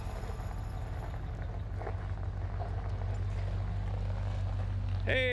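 Low, steady rumble of the 1973 Ford F100's 360 V8 engine running.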